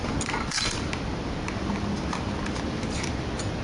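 Canon S100 compact camera taking a photo: a short shutter click about three-quarters of a second in, followed by a few fainter ticks. The camera is firing again with its replaced lens barrel.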